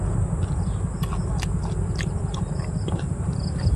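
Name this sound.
chewing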